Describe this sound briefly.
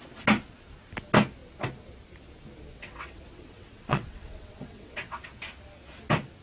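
Plastic swing-top lid of a small waste bin flapping on its pivot, giving irregular runs of sharp clicks and knocks, several in quick succession at times.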